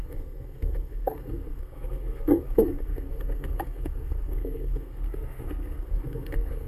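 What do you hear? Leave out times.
Choppy water lapping and splashing against a boat's hull, with steady wind rumble on the microphone.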